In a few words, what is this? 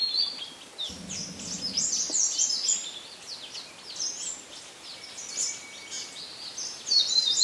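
songbird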